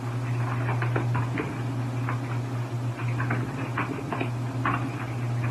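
Oracle cards being shuffled and handled: scattered light taps and flicks, uneven in timing, over a steady low hum.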